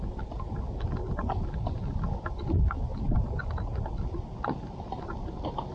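Wind buffeting the camera microphone in a low, uneven rumble, with scattered light taps and a couple of louder thumps about three seconds in.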